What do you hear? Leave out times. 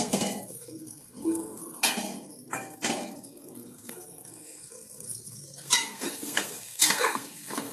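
Slotted spatula scraping and knocking against the sides and bottom of an aluminium pressure cooker as prawns are stirred into a thick tomato-onion masala, with a faint ring from the pot. The strokes start sparse.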